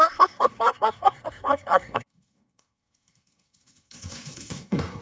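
A small dog yipping rapidly, about five high-pitched yips a second for a little over two seconds, cutting off suddenly. After a short silence, bursts of rustling noise follow.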